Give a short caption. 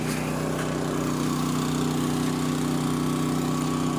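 Champion 2800-watt inverter generator running at a steady speed under the load of an RV's 15,000 BTU air conditioner, with economy mode off.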